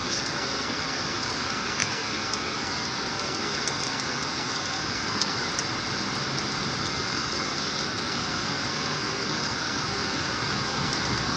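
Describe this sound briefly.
Heavy rain falling on a street: a steady hiss with scattered drop ticks.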